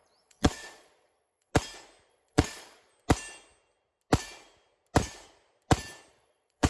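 Semi-automatic handgun firing nine shots at a steady pace, about one a second, each sharp report followed by a short echoing tail.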